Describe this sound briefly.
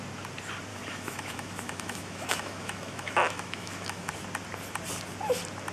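Newborn Wäller puppies suckling at their mother's teats: a run of soft wet smacking and clicking sounds.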